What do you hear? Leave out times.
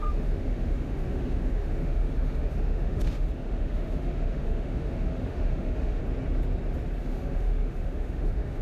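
Cabin noise of a 1-ton truck cruising at highway speed: a steady, low rumble of engine and tyres on the road.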